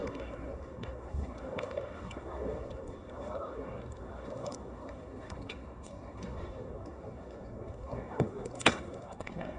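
Low murmur of people talking in the background, with two sharp clacks about half a second apart near the end, the second one louder.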